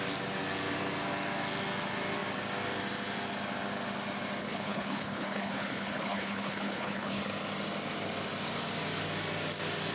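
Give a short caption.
Ride-on lawn mower with a front-mounted cutting deck, its engine running steadily under load while mowing grass.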